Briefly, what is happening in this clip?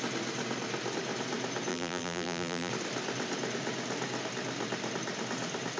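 Automatic polishing-wheel sewing machine with a spiral sewing device running steadily, a fast, even mechanical clatter as it stitches.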